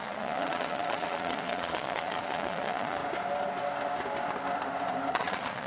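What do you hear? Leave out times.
Toyota Land Cruiser engine revving hard, its pitch rising and falling over and over, while the spinning rear tyres squeal and scrub through a smoky drift.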